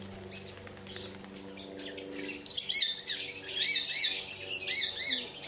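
A flock of caged parakeets chirping and squawking, with a run of quick repeated rising-and-falling chirps in the second half.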